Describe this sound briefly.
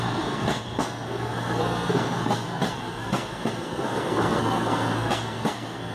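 CrossCountry Voyager diesel multiple unit running through the platform close by: a steady low hum from its underfloor diesel engines.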